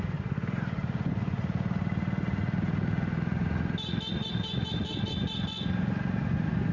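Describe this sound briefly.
Motorcycle engine running steadily while the bike rides along.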